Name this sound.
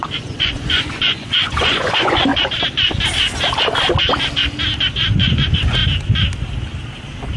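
frog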